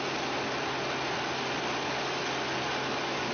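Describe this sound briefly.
Stump shredder running steadily: a constant, even heavy-machinery drone with a low hum and a faint high whine, and no separate impacts.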